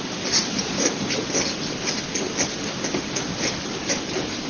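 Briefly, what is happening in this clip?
Scissors cutting slowly through a tough rubber sheet, giving faint, irregular snips and scratches.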